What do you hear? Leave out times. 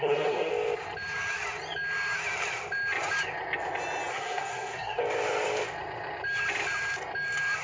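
Huina radio-controlled toy wheel loader running, with a steady low engine hum and bursts of repeated reversing beeps several times.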